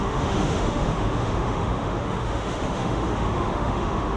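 Car driving on a wet road in rain, heard from inside the cabin: steady noise of tyres on the wet tarmac and rain on the windscreen.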